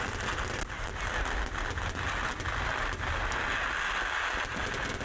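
A dense barrage of firework explosions: rapid bangs and crackles overlapping so closely that they merge into a continuous volley over a heavy low rumble.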